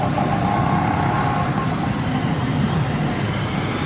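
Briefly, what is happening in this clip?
Steady traffic and road noise heard from a vehicle moving along a town street.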